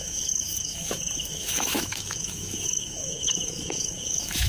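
A steady, pulsing night chorus of crickets, with a few sharp crackles and snaps from brush being pushed through, the loudest about two seconds in.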